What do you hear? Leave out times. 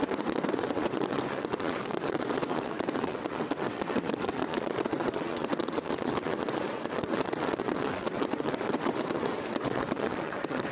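Dense fireworks barrage.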